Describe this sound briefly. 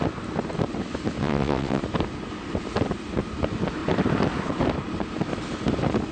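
Heavy wind buffeting the microphone while moving at speed alongside a KAI CC 206 diesel locomotive, in irregular gusts over a steady running rumble.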